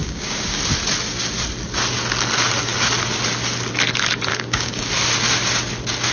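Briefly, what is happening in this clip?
Plastic crinkling and rustling throughout as it is handled, with a few sharper crackles.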